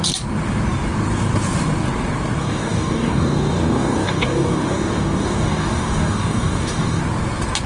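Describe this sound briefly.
Steady traffic rumble from the road with voices in the background, and occasional sharp clinks and knocks of stainless steel cups and utensils being handled.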